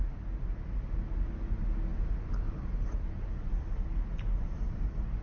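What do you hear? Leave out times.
Steady low rumble throughout, with scattered light clicks as a long metal utensil is worked among cherries inside glass jars.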